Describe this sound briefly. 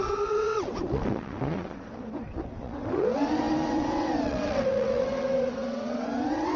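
QAV210 racing quadcopter's DYS 2205 brushless motors spinning HQ 5x4x3 three-blade props, a whine rising and falling in pitch with the throttle, heard from the quad's onboard camera.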